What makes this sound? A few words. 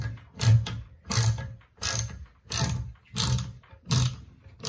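ratchet wrench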